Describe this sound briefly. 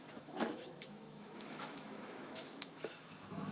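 Handling noise from a home theater amplifier's circuit board and its wires being pulled about inside the metal cabinet.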